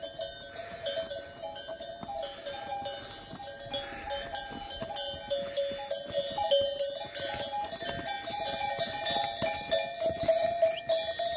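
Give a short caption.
Several metal bells clanking and jangling without a break, a mix of ringing tones and quick, irregular strikes.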